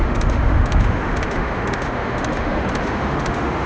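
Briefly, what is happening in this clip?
City street ambience.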